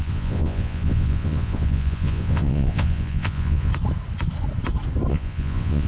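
Claw hammer driving fence staples into a wooden post to fasten the line wires of hinge-joint field fence: a run of about eight sharp metal strikes, roughly two a second, starting about two seconds in, then one more strike near the end.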